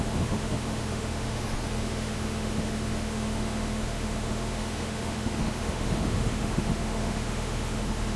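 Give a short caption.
Steady hiss and low hum of an old recording with no voice.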